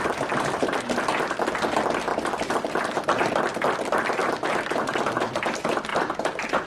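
Audience applauding: many people clapping their hands steadily.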